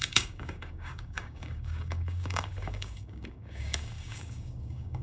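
Clear plastic packaging sleeve crinkling and crackling as it is handled and a stack of papers slides out of it: a quick cluster of crackles in the first half second, then scattered softer ones.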